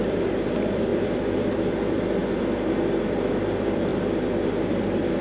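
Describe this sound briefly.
A steady machine drone with a constant hum runs throughout, with a few light clicks and knocks. Thick grey paint is poured through a paper paint strainer.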